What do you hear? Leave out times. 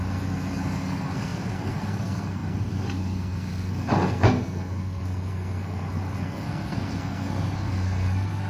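Komatsu PC210LC hydraulic excavator's diesel engine running steadily while it digs, with a few sharp knocks from the working machine.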